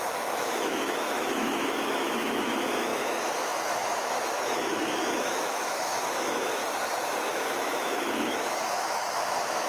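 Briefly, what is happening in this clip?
Steady jet roar and rushing air inside the cockpit of a CT-114 Tutor jet in flight, from its single J85 turbojet, with a higher whine above it that wavers gently up and down.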